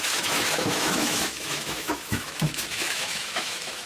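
Plastic packaging rustling and crinkling as a box set is drawn out of a bubble-wrap mailer, loudest in the first second or so, with a few soft knocks from handling.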